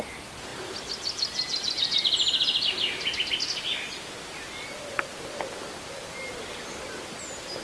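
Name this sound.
songbird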